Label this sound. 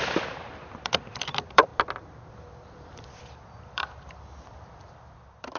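rifle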